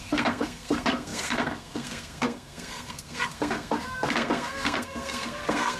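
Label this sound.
spatula stirring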